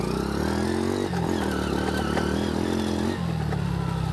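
Modified dirt bike's engine revving under riding load: its pitch climbs, drops about one and a half seconds in, climbs again, then settles lower near the end.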